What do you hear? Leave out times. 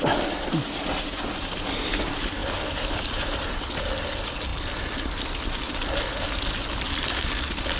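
Mountain bike on Maxxis Forekaster and Aspen XC race tyres rolling through wet mud: a steady rush of tyre and trail noise with a low rumble and scattered small clicks and rattles.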